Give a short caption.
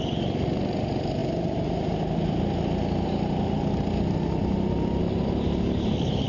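Go-kart's small petrol engine heard from on board the kart, running hard.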